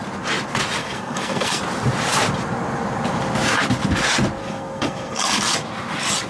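Upholstered dinette cushions being moved and laid onto the lowered dinette table: a run of fabric rubbing and scraping with a few soft knocks, loudest about four and again five and a half seconds in.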